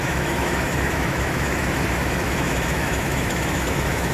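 Heavy diesel truck engine idling steadily with a constant low rumble.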